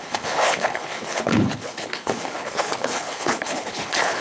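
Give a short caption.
Nike Zoom Kobe 5 sneaker being handled on a wooden tabletop.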